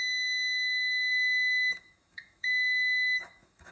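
Metrix MTX 3292 multimeter's continuity beeper giving a steady high beep for about two seconds, a short blip, then a second beep of under a second. The beeps come as the spacebar and Y contacts on the keyboard membrane are pressed together and close the circuit between connector pins 16 and 25, a sign of a faulty track on that branch of the membrane.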